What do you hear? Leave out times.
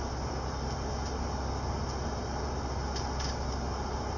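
Cabin noise inside a moving double-decker bus on the upper deck: steady engine and road noise with frequent sharp rattles and clicks from the bodywork.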